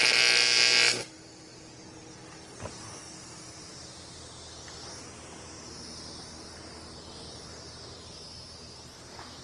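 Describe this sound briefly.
TIG welding arc buzzing steadily through one continuous weld.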